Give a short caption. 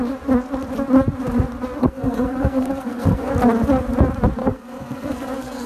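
Honeybees from an open hive buzzing, a steady hum. Frequent short clicks and knocks run over it.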